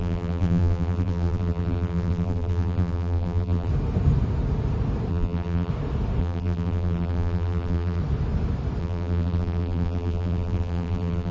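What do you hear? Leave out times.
Steady low rumble of a car driving along the road, engine and road noise without let-up.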